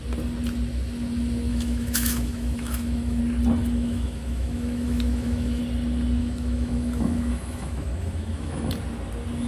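A steady low rumble with a hum that breaks off now and then, with scattered light clicks and one short crisp crackle about one and a half seconds in, from fingers working rice on a steel plate.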